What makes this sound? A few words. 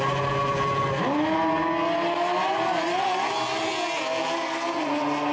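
motorcycle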